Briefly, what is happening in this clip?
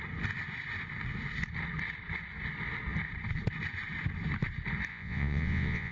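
Snowboard sliding and carving over snow, heard through a camera mounted on the board: a continuous rough rumble and hissing scrape, with wind buffeting the microphone.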